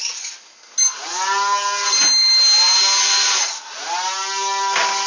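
Small brushed electric motor of a radio-controlled air boat spinning its air propeller: a whine that starts about half a second in, rises quickly in pitch and holds steady, sags twice as the throttle is eased, and spins back up.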